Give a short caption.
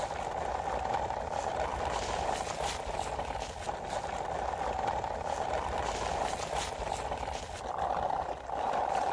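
Plastic toy trucks hitched in a line rolling over rough concrete paving: a steady rolling noise of hard plastic wheels, with the loose plastic figures in their tipper beds shaking.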